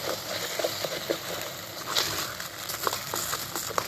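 A hot steel pot of sugared roti choori sizzling with a steady hiss as it is stirred over a charcoal clay stove, with scattered light clicks.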